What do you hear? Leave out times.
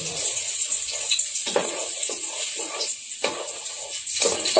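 Sliced garlic sizzling in hot oil in a metal pot, stirred with a slotted turner that scrapes the pot bottom in short strokes.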